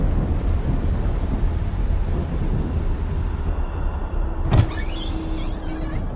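Low rumble and hiss of a thunderstorm with rain. About four and a half seconds in there is a sharp click, then about a second of crackling, warbling high-pitched noise over a steady hum.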